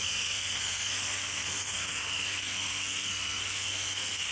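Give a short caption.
Pressure-washer foam lance spraying snow foam.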